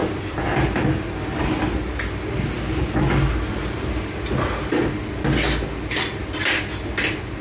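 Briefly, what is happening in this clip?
Metal parts of a transfer case clinking and knocking as it is taken apart by hand: gears, shafts and the cast housing striking each other and the workbench. Scattered sharp knocks.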